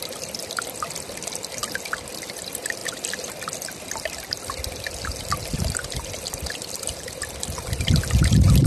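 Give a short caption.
Shallow stream trickling over stones and leaf litter: a steady babbling flow with many small splashes.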